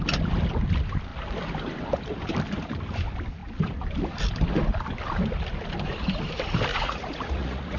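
Wind rumbling on the microphone with sea noise around a small fishing boat, broken by scattered small clicks and knocks.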